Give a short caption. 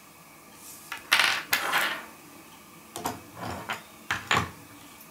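K'nex plastic pieces clicking and rattling as they are handled and snapped onto the model, in three short bouts.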